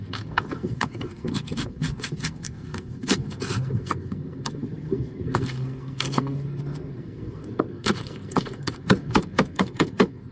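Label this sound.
digging tool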